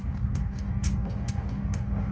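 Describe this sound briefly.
Diesel engine of a GE RGE-20 diesel-electric locomotive running as the train rolls slowly in. It is a steady low drone that grows louder as the locomotive draws near and passes close, with many sharp clicks scattered over it.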